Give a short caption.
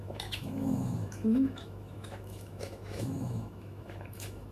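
Eating sounds as broth is sipped from a metal spoon.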